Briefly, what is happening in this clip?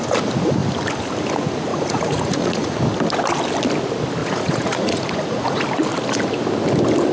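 Water lapping and dripping at the bow of a kayak as it is paddled along: many small irregular splashes and drips over a soft steady rush of water.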